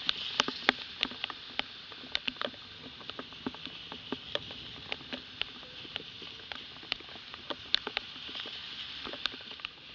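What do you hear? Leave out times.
Rain falling on a wet street: a steady hiss with many irregular, sharp ticks of drops striking close by.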